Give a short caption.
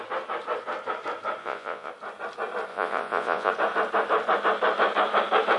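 Steam-locomotive chuffing from a model locomotive's DCC sound decoder, played through a small speaker in the tender.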